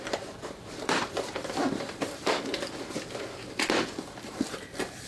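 Hands opening a package: paper and cardboard packaging rustling and crinkling, with three sharp snaps about one, two and a half and four seconds in.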